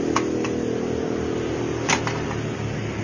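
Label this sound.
vehicle engine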